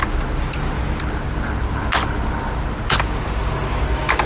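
Computer keyboard keys struck one at a time: five separate keystrokes spaced well apart, then a quick run of several near the end, as a line of code is corrected by backspacing and retyping.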